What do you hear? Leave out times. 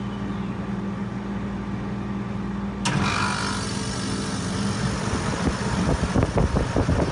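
Carrier outdoor air-conditioner condenser unit running with a steady, even hum.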